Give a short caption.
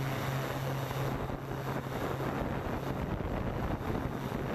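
DJI quadcopter's motors and propellers humming steadily, the pitch stepping up and down a little as the throttle changes.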